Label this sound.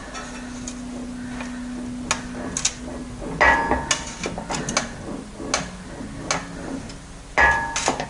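English wheel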